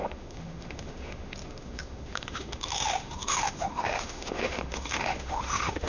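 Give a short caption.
Close-miked crunching and chewing of Pringles potato crisps.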